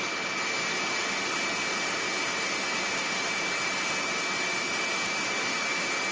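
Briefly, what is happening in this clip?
A CNC-converted Central Machinery mill cutting a mold block at its normal cut speed: a steady loud rush from the hose aimed at the cutter, with a steady high whine throughout.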